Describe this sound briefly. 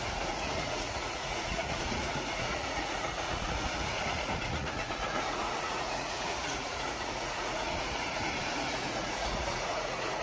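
Freight train of tank wagons passing close by: a steady, loud rumble and clatter of wheels and bogies running over the track.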